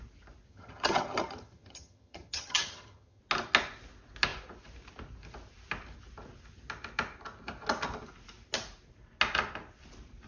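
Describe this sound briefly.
Hand screwdriver turning screws out of a computer's sheet-metal chassis: irregular small clicks, short scrapes and light taps.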